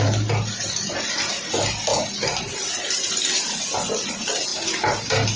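Stir-frying scrambled egg in a wok: a steady hiss with scattered clicks and scrapes of the wooden spatula against the pan.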